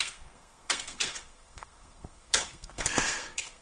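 Computer keyboard being typed on: faint, scattered keystrokes with short pauses between them.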